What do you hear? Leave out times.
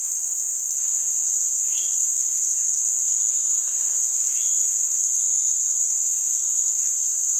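Dense, steady, high-pitched insect chorus droning without a break, with a few faint short chirps over it.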